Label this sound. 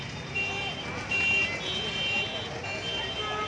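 reversing alarm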